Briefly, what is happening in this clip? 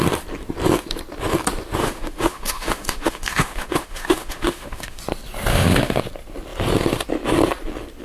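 Ice coated in matcha green tea powder being bitten and chewed: a steady run of dense crackling crunches, with several louder bites scattered through.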